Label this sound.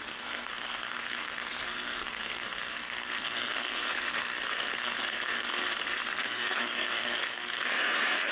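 shortwave radio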